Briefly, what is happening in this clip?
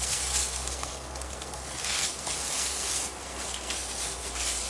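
Pieces of pork belly sizzling as they are laid on a hot cast-iron cauldron lid, with clicks of metal tongs against the lid.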